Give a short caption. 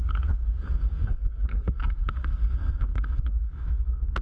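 Wind buffeting the microphone of a windsurf rig's mounted action camera as a low, steady rumble, with frequent splashes and slaps of spray and chop against the board and sail while sailing fast; several heavier splashes along the way.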